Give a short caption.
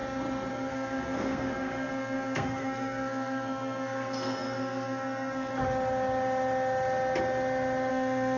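Hyd-Mech V18A vertical band saw running: a steady machine hum and whine, whose pitch steps up or down several times as the machine's functions are switched, with a few sharp clicks.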